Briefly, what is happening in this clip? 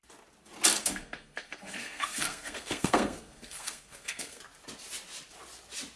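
A Citroën DS gearbox being manhandled out of the car by two people.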